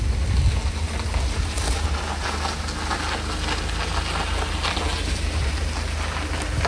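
Steady low rumble of wind on the microphone, with irregular scattered crackles over it.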